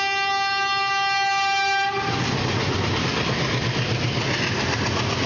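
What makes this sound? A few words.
freight train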